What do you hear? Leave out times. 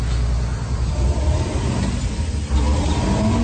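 Detroit Diesel two-stroke bus engine running.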